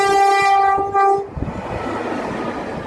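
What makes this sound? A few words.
freight train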